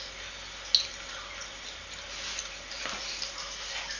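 Soft mouth clicks and lip noises from a woman silently mouthing words, over faint room hiss; the sharpest click comes about a second in.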